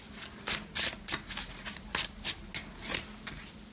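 Oracle cards being handled: several short, sharp card swishes and slaps, irregularly spaced, as the deck is shuffled and a card is laid down on the cloth-covered table.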